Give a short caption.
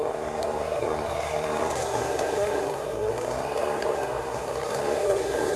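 Chainsaw running steadily at high revs.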